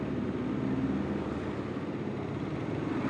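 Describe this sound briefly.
Suzuki GSX-S150's single-cylinder four-stroke engine running at low speed.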